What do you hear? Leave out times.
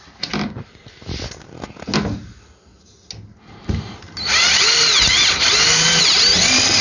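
Cordless drill-driver driving screws into the grille bars of a window screen frame.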